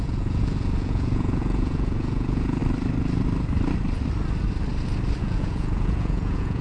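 Motorcycle engine running at a steady road speed, under a constant rush of wind and road noise.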